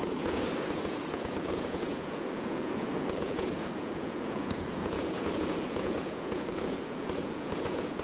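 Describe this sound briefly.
Professional display fireworks firing a rapid, unbroken barrage of aerial bursts: dense overlapping bangs and crackle with no pause between shots.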